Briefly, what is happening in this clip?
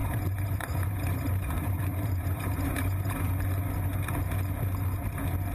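Loud, steady low rumble of a bicycle ride picked up by a seat-post-mounted GoPro Hero 2 in its housing: wind on the housing and vibration from the tyres rolling on pavement.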